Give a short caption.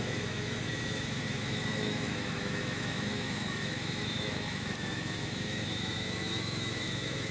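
Tracked remote-controlled lawn mower running steadily while cutting tall grass.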